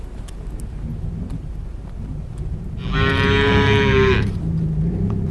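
A cow mooing once, a single call of about a second and a half a little past the middle.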